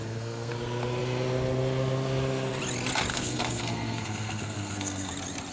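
A motor running with a steady low hum, its pitch slowly falling and fading toward the end, and a single sharp knock about three seconds in.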